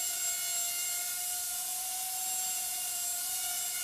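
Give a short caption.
Hubsan H107D FPV X4 micro quadcopter in flight: a steady high whine from its four small propellers and motors, wavering slightly in pitch as the throttle shifts.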